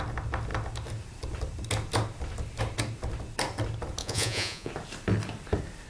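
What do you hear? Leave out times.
Irregular metal scraping strokes and sharp clinks: a key blank being filed down at its impression marks and handled against the lock cylinder and tools.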